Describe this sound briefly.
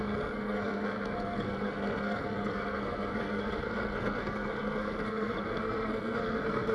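RC boat's motor running steadily under way, picked up by a camera mounted on the boat's hull, with a constant hum over the rush of water.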